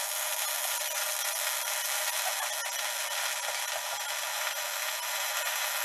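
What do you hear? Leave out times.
Arc welding on steel plate.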